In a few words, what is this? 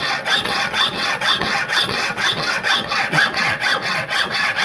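hacksaw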